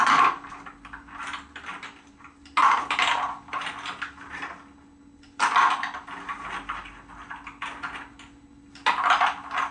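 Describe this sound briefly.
Walnuts in their shells clattering against one another as handfuls are scooped from a wicker basket and dropped and pressed in among potted heather, in a dozen or so short rattling bursts.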